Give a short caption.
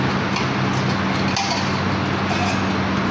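Steady hum of machinery with a constant low drone, with scattered light metallic clinks from a hand tool being worked on a metal bracket of a paper straw packing machine.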